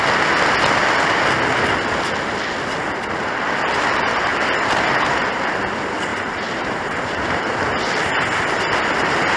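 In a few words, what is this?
wind noise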